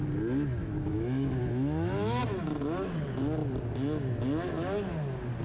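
Arctic Cat CFR 1000R snowmobile's two-stroke twin through a loud aftermarket GGB exhaust, the throttle blipped over and over so the engine revs up and falls back about twice a second. The highest rev comes about two seconds in.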